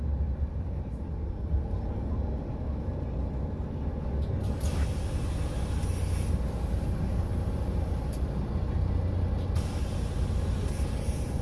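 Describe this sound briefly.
Inside a Volvo 8900 B7RLE city bus on the move.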